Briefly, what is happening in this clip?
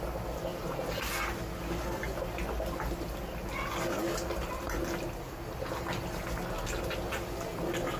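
A spatula stirring a thick tomato stew in a steel pot: wet sloshing and squelching, with occasional scrapes and taps against the pot.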